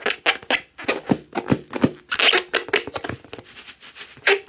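Fingers and fingernails rubbing and squeezing a pink rubber balloon, making an irregular run of sharp, scratchy rubber squeaks and rubs, with a short pitched squeak near the end.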